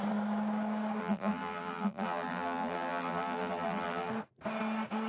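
Hand-held immersion blender running in crêpe batter, a steady motor hum that drops out briefly a few times and stops and restarts about four and a half seconds in. It is blending out lumps in the batter.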